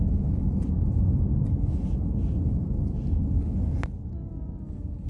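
Steady low road and engine rumble inside a moving car. About three and a half seconds in there is a single sharp click, and the rumble then gets a little quieter.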